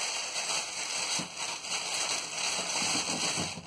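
Rustling and crinkling of black wrapping being handled and opened by hand, with a few small knocks from the cardboard box and the wrapped items.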